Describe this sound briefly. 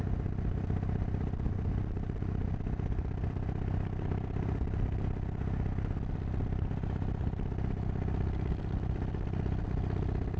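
Harley-Davidson Softail V-twin engine running steadily while riding, with its ignition timing advanced, heard through a microphone inside the rider's helmet.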